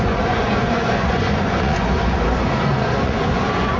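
Loud, steady street noise: traffic rumble mixed with a crowd of people on the street.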